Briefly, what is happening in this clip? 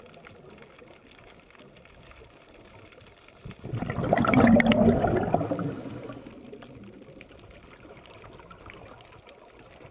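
Scuba diver's regulator exhaust bubbles gurgling underwater.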